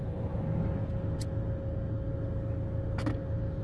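Steady engine hum heard inside the cab of a commercial vehicle standing with its engine running, with a faint steady whine and two short clicks, one about one and a half seconds in and one near the end.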